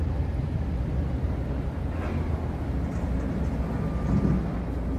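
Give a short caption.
Steady low rumble of diesel construction machinery at a demolition site: excavators and a dump truck running, mixed with city traffic.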